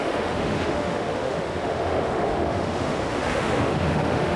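Ocean surf washing onto a sandy beach, swelling a little midway, with wind rumbling on the microphone.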